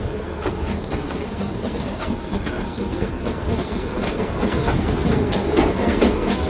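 2 ft gauge train running slowly behind the 1917 Kerr Stuart steam locomotive Stanhope: a steady running rumble with wheels clicking over rail joints, the clicks louder and more frequent over the last few seconds.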